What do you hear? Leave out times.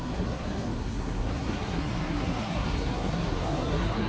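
Steady wind buffeting the microphone over the rush of sea surf.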